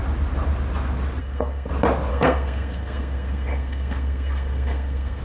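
Light scraping and small knocks of a metal tool and hands working an unfired porcelain coffee dripper, with three sharp clicks about one and a half seconds in, over a steady low hum.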